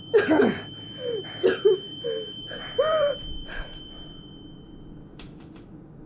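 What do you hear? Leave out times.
A woman's gasping cries and groans amid a few sharp thuds, heard during a violent assault.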